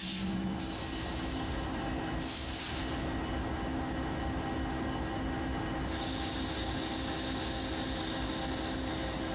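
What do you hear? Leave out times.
Norfolk Southern diesel-electric freight locomotives rolling slowly past, their engines giving a steady low drone.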